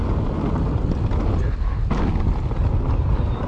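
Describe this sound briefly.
Loud wind noise buffeting the microphone, with tyre rumble, as an electric mountain bike is ridden down a dirt trail. The noise drops out briefly a few times.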